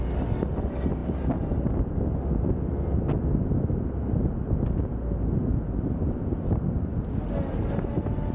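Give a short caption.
Austin Champ with its Rolls-Royce four-cylinder engine driving along, the engine and drivetrain running with a whine that rises and falls in pitch with the revs.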